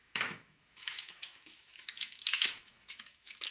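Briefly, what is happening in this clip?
Brown wrapping paper crinkling and tearing as steel valve guides and valves are unwrapped by hand. Between the bursts of crinkling come small metal clicks and a few dull thunks as the parts are set down on a cloth-covered bench.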